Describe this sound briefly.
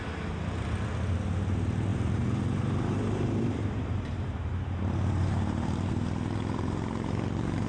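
City street traffic.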